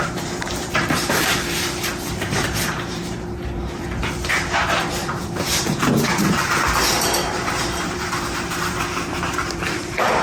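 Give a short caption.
American bully puppies playing, with scattered short dog noises and scuffles.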